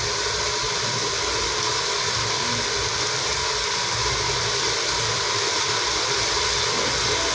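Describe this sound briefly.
Steady sizzling hiss of grains frying in oil in an aluminium pressure cooker on a gas burner.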